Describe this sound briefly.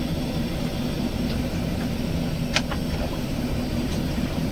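Steady low drone of a fishing boat's engine running.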